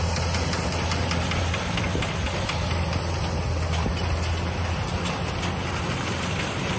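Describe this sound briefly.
Kubota DC-105X combine harvester's diesel engine running steadily under load as the machine cuts and threshes ripe rice, a constant low hum with dense mechanical noise from the header and threshing works.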